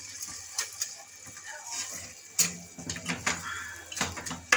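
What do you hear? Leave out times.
Wooden spatula stirring spinach in an aluminium pot, with light, irregular knocks and scrapes against the pot's sides and bottom, over a steady low hum.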